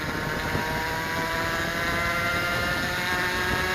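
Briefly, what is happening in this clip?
Suzuki RGV250's two-stroke V-twin engine at racing revs, rising in pitch through the gears with a short drop at each upshift.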